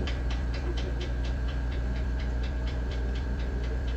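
A kitten at its bowl making quick, regular clicking sounds, about five a second, that grow fainter toward the end, over a steady low electrical hum.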